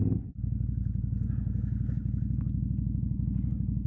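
Can-Am Outlander 570 ATV's V-twin engine running hard under load, churning through deep mud, with a brief break about half a second in.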